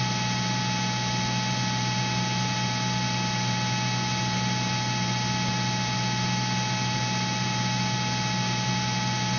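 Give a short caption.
Steady drone and hiss of a Cirrus SR22's engine and propeller, heard through the cockpit intercom audio feed, with a constant low hum and a thin high tone.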